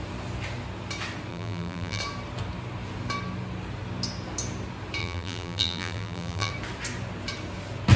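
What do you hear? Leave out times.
Metal cookware clanking on a gas stove.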